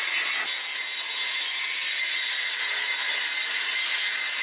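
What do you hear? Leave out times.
A miter saw cutting pine.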